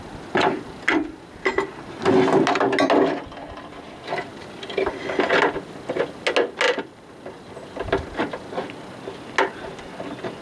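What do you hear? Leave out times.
Tin snips cutting out a downspout hole in a rain gutter, with irregular snips, clicks and knocks as the gutter is handled and shifted on a wooden bench.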